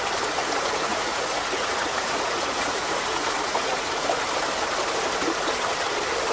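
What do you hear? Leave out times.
A small waterfall pouring into a shallow rocky pool, with the stream running below it: a steady, even rush of water.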